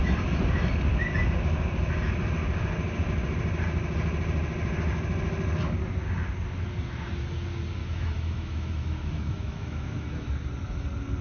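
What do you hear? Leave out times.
Cabin sound of a JR 211 series electric train running: a steady rumble of wheels on rail with a motor hum.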